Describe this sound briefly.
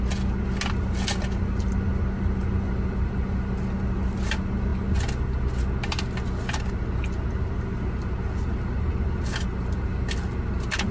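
Steady low hum of a car idling, heard inside the cabin, with scattered sharp clicks and crinkles of a wooden fork against an aluminium foil food tray.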